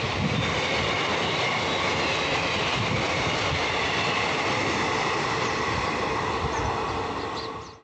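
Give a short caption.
Indian Railways WAP-4 electric locomotive sounding its horn in five long blasts as it approaches and runs through the station at speed. The rumble of the train swells as it arrives.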